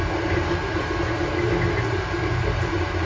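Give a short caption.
Sunlu Terminator 3 FDM 3D printer running a print: a steady whir of its cooling fans and stepper motors as the print head and bed move, with a few faint ticks.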